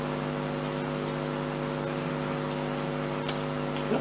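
Steady electrical mains hum, with a single sharp click about three and a half seconds in and a fainter tick just after.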